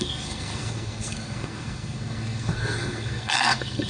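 A man gagging: one short, harsh retch about three seconds in, over a low steady hum.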